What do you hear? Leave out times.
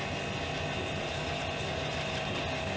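Hotteok frying in a shallow layer of oil on a flat griddle: a steady sizzle.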